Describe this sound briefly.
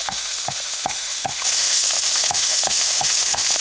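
Duck frying in a metal pot over a wood fire, a steady sizzle throughout.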